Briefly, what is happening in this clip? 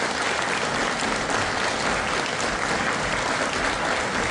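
Audience applauding, a dense, steady clapping that holds at the same loudness throughout.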